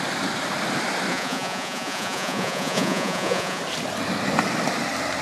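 Steady rushing and churning of creek water around a Jeep Wrangler JK wading through it, with a couple of faint knocks about three and four and a half seconds in.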